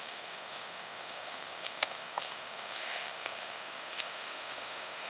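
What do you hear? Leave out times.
A steady, high-pitched insect drone that never lets up. Beneath it are scattered rustles and small snaps of grass and leaves.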